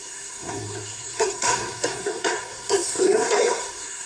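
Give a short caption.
Several short knocks and light clatter of steel cookware and utensils being handled, spread out with quiet gaps between.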